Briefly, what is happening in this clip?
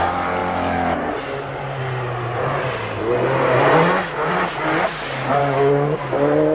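Rally car engines revving hard on a gravel stage, the note rising and dropping several times with gear changes.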